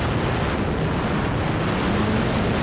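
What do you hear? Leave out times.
Snowmobile engine running at trail speed under a steady rush of wind on the microphone, its pitch drifting gently up and down.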